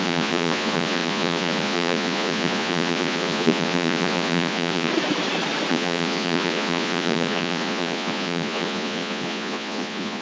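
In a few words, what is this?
river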